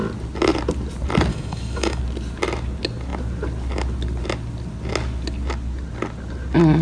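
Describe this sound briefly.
Biting off a piece of Belgorod edible chalk, a few sharp crunches.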